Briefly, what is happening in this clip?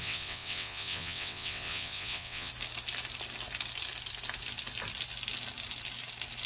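Freshly baked chicken Alfredo stuffed shells sizzling in a glass baking dish: a steady crackling sizzle of bubbling cream sauce and cheese, with a few small pops, over a low steady hum.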